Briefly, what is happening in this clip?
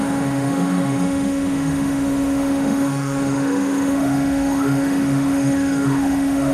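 CNC router running a program in the air: the spindle runs with a steady hum while the axis motors whine in glides that rise and fall in pitch as the gantry moves.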